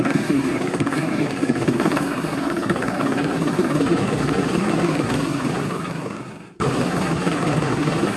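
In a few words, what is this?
tractor engine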